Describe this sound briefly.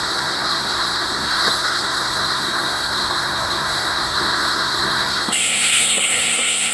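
Crab pieces and crab shells deep-frying in hot oil in a wok.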